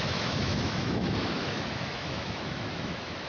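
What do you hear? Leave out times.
Wind buffeting the microphone outdoors: a steady rushing hiss over an uneven low rumble.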